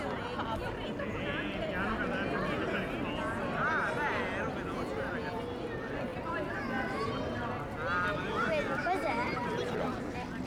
Soundscapes > Urban
Italian Square at Sunday Lunch Time, Piazza del Duomo, Padua, Sunday
This was recorded in Piazza del Duomo in Padova, Italy. This square is enclosed between a church and some houses with porches on the street. It is Sunday after lunch time and people is walking around in the square after eating - chatting and having kids running around. It's a very typical sound for an italian living in Padova, which is a Medival kind of city with many squares :)
cafe, chat, chatter, chatting, field-recording, italian, italy, lunch, padova, padua, people, piazza, restaurant, square, sunday, talking